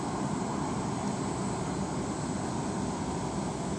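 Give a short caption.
Steady roar of a parked jet airliner, with a thin high whine running through it, and a crowd's voices mixed in underneath.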